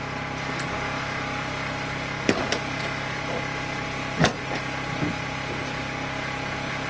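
Steady mechanical hum of a running motor, even and unchanging, with a few sharp clicks or knocks about two and a half and four and a half seconds in.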